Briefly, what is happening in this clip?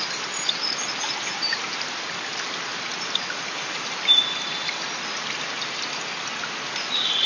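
Steady rush of running water.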